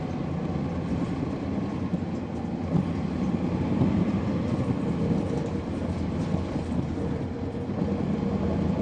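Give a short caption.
The Cummins ISL9 straight-six diesel of a 2011 NABI 416.15 (40-SFW) transit bus running steadily under way, heard from inside the bus with road rumble.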